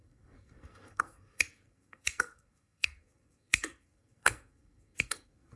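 A run of about ten short, sharp clicks over four seconds, starting about a second in, several of them in quick pairs.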